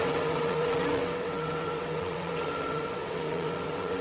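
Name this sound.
construction machinery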